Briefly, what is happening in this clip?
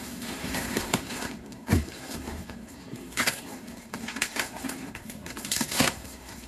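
Delivery packaging being pulled and torn open by hand: irregular crinkling and crackling of wrapping.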